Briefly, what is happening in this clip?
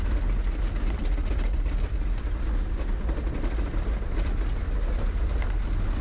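Volkswagen Kombi van driving on a dirt road: a steady, loud low rumble of engine and tyres on the unpaved surface, with the rattle of the van's body, heard from inside the cab.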